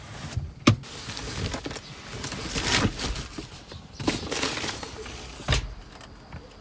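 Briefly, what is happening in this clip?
Camping gear being shifted around in the back of an SUV: a cardboard box pushed along and folding aluminium chair frames knocking, with scattered knocks and thumps.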